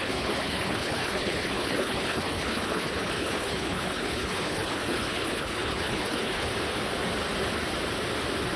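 Waterfall pouring: a steady, unbroken rush of water, running heavy with storm water.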